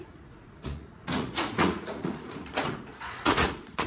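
A run of dull thumps and knocks as a person scrambles up onto a foam plyo box, her feet, knees and hands striking its padded sides and top; the loudest come about two seconds and three and a half seconds in.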